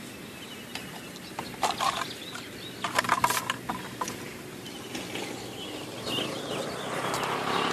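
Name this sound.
engine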